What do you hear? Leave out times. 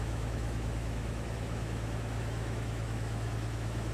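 Small fishing boat's engine running at a steady pace, a constant low drone.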